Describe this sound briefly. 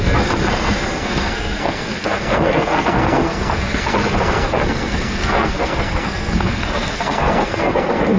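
Wind buffeting the microphone over a mountain bike's tyres rolling fast over loose dry dirt, with scattered knocks and rattles from the bike on the rough descent.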